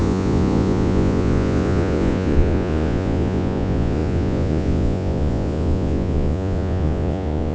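Rough storm surf breaking and washing up the beach, a steady rush, with wind rumbling on the microphone.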